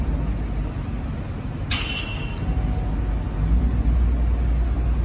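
Steady low rumble of the gym's room noise, with one brief metallic clink about one and a half seconds in, fitting a dumbbell touching iron.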